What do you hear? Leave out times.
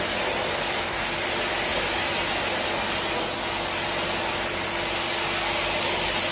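Pressure washer wand spraying a shaggy rug: a steady hiss of high-pressure water hitting the pile, with a faint steady hum underneath.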